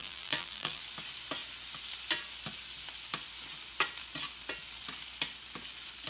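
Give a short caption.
Food sizzling in hot oil in a stainless steel skillet, with metal tongs clicking and scraping against the pan as it is stirred.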